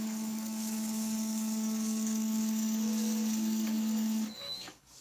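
Stepper motors of a homemade CNC gantry running at a steady speed as they move the tool head: a steady, even-pitched whine with overtones that stops about four seconds in.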